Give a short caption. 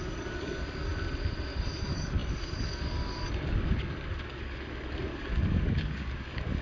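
Wind buffeting the microphone, an uneven low rumble throughout.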